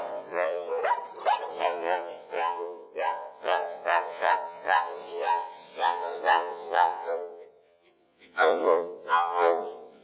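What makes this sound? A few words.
dog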